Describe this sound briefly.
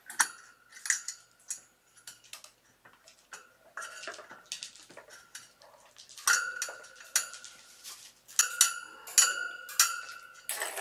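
Cat toys rattling and clinking as kittens bat them about: irregular light plastic clicks of balls in a ball-track toy, with short bell-like jingles.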